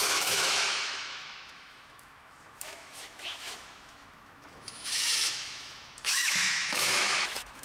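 Cordless drill driving screws through a plywood backing board into a shelf. It runs in several bursts of a second or so, the loudest at the start and near the end.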